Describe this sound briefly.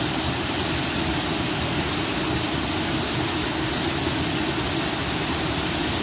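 Steady rushing of a shallow, fast stream running over rocks, an even noise with no breaks.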